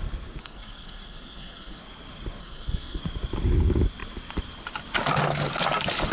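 Steady high-pitched chorus of insects, with a low thump about three and a half seconds in and a burst of close crackling and rustling near the end as a caught fish and its cord are handled over a bucket.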